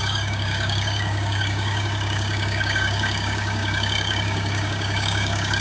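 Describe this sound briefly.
Massey Ferguson 7250 DI tractor's diesel engine running steadily under load while driving a rotavator through the soil, growing louder as the tractor comes closer.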